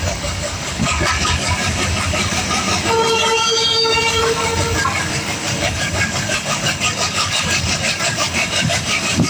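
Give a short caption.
Passenger train running, its wheels clattering steadily over the rails, heard from an open coach doorway.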